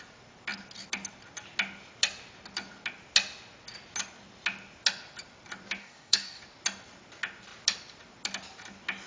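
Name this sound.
ratchet wrench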